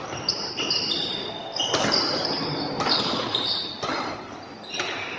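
Badminton doubles rally: rackets striking the shuttlecock roughly once a second, each hit a sharp crack, mixed with short high squeaks of players' shoes on the court.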